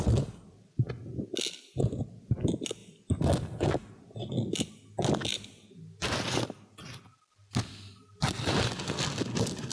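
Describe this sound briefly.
Dry uncooked rice grains crunching and rustling against a microphone's silicone ear as a cotton swab and fingertips push and stir them.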